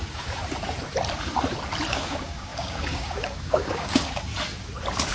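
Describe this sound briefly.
Shallow floodwater sloshing and splashing around a man's legs as he wades through it.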